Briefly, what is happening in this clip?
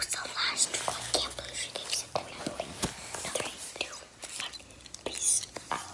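Young girls whispering close to a phone's microphone.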